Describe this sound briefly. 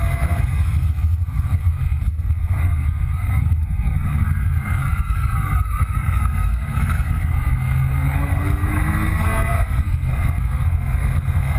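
2005 Porsche 997 Carrera 2's flat-six engine heard from inside the cabin at track speed, its pitch climbing several times under hard acceleration, each climb broken off by a gear change, over a steady low road rumble.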